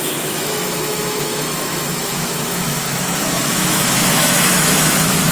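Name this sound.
cat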